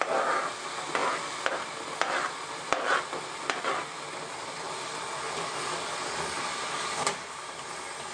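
Metal spoon scraping and clinking in a stainless steel saucepan as orange zest is stirred into cranberries, several strokes in the first half and a sharp click near the end, over a steady hiss from the pan of hot sugar syrup on the heat.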